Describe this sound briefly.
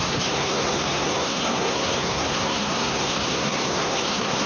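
Heavy rain falling steadily.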